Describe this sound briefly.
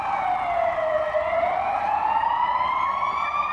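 Emergency vehicle siren wailing, slowly rising and falling in pitch.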